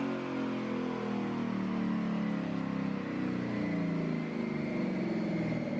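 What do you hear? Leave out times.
Twin-turbocharged Ford 5.0 Coyote V8 of a 2019 Mustang GT making a pull on a chassis dyno.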